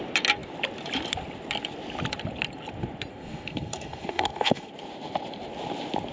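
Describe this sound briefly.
Shallow water sloshing and splashing around a landing net that holds a sea trout, with many sharp splashes and clicks scattered through it.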